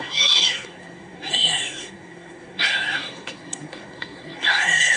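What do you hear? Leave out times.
A week-old newborn kitten crying in thin, high mews while being held and handled: about ten separate cries.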